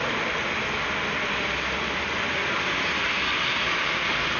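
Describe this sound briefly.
Steady rain hiss.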